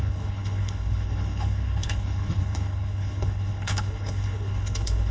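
Scattered light clicks and taps from a Dell Latitude E7440 laptop keyboard as a metal pry tool works between and along its keys to pry the keyboard loose, with a few sharper clicks in the second half. A low steady hum runs underneath.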